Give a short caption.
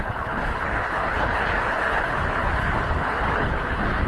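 Steady wind rush over the microphone mixed with engine and road noise from a Hero XPulse 200 4V motorcycle on the move.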